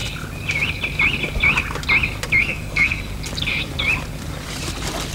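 A bird calling: a run of short, looping chirps, about two a second, for a few seconds, over a low steady hum.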